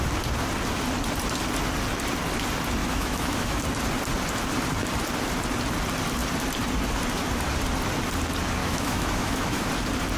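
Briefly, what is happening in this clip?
Steady heavy rain falling, with many sharp raindrop ticks on top of a continuous hiss.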